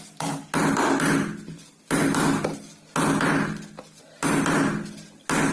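Steel pliers knocking on the plastic body of an LED bulb at the edge of its diffuser dome: about six light taps, roughly a second apart, each ringing briefly. The taps are meant to knock the dome loose without cracking the housing.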